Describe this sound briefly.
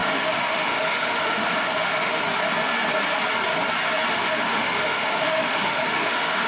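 Homemade electric wood lathe running steadily with a motor whine, while a hand chisel cuts and scrapes along the spinning wooden baluster.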